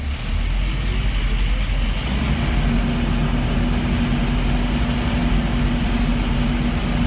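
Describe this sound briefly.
Scania N230UB bus's engine cooling fan roaring at full speed over the low diesel engine rumble, heard from inside the saloon.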